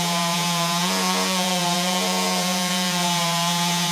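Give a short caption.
Chainsaw cutting through a maple trunk at full throttle, its pitch sagging slightly at moments as it loads in the wood.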